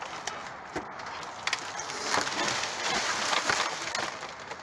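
Cardboard boxes and packaging being shifted and rummaged through in a dumpster: rustling and scraping with a few sharp knocks, busiest in the middle.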